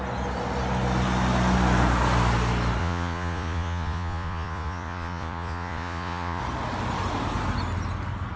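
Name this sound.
car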